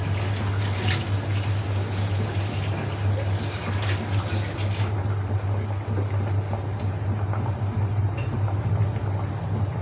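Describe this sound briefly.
Braising sauce with fish and Japanese tofu simmering in an uncovered wok on a gas burner, bubbling steadily as it comes back to the boil, over a steady low hum.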